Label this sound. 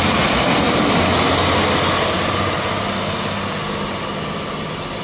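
diesel truck engine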